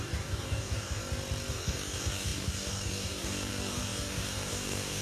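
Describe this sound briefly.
Vintage tractor engines running at idle.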